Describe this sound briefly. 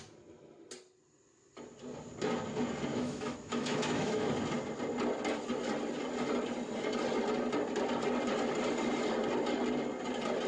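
A spoon stirring eggs in a stainless steel pot of water on a gas stove: continuous scraping and small knocks of spoon and eggshells against the pot, over a steady noise of the burner and the heating water.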